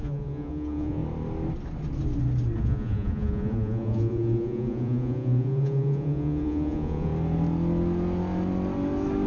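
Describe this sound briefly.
Nissan Micra rally car's four-cylinder engine, heard from inside the cabin, driven hard: the engine note climbs through the revs and drops back at each gear change or lift, several times over.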